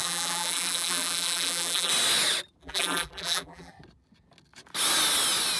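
Power drill running in bursts while drilling a hole through plastic console trim. It runs with a rising whine for about two and a half seconds, then briefly blips twice, and runs once more for about a second near the end before winding down.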